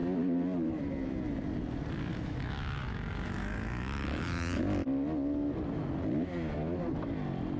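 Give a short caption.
Motocross dirt bike engine revving up and down again and again as the throttle opens and closes.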